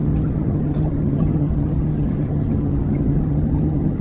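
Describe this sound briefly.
A boat engine running steadily as a low, even hum, with wind rumbling on the microphone.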